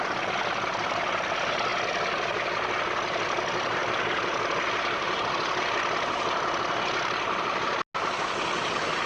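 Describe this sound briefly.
Class 37 diesel locomotive 37404 pulling its train away, its English Electric V12 diesel running steadily and heavily.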